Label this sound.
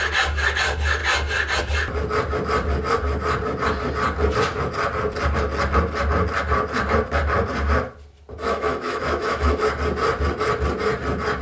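woodworking tools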